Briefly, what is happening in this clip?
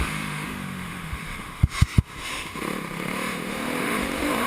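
Motocross bike engine heard from the rider's helmet camera, revving up and dropping back over and over as the rider accelerates and shifts.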